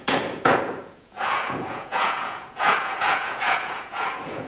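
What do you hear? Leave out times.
Hammering on wood.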